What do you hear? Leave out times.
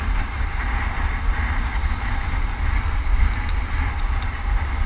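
Wind rumbling steadily on a helmet-mounted GoPro's microphone as a road bike rides along at speed.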